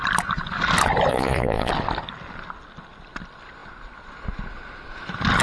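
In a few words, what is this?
water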